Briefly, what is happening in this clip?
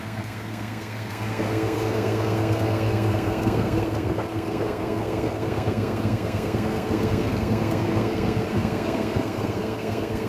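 Water sloshing and splashing as raw mutton pieces are rubbed and rinsed by hand in a steel bowl of water.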